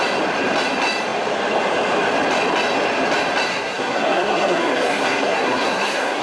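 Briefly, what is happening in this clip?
Passenger coaches of a long-distance train rolling past close by, wheels clacking over the rail joints with a steady rumble.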